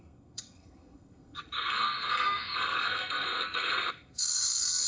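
Loud, harsh hissing noise over a video-chat call. It cuts in about one and a half seconds in, drops out briefly near four seconds, then comes back higher and shriller.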